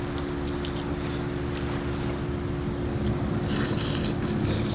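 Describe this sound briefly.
Close eating sounds, scattered clicks and crunches of crab shell, chopsticks against a steel bowl and slurping of rice, over a steady low engine hum from the boat.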